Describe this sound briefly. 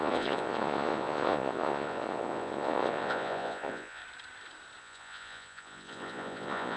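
Wind on the camera microphone and mountain bike tyres on a dirt trail during a downhill ride, rising and falling in three stretches.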